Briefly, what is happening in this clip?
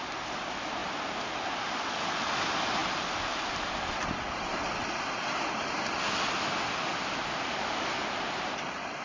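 Sea waves washing against rocks: a steady rushing hiss that swells and eases gently.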